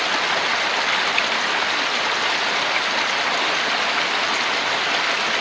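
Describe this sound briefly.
Small forest spring trickling and splashing down a cascade of mossy rocks: a steady, even rush of water.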